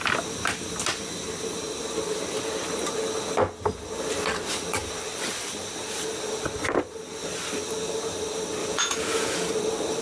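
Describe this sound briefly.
Pot of oysters boiling in water.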